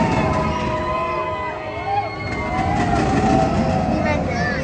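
A steel roller coaster train rumbling along its track, a steady low rumble, with voices in the background.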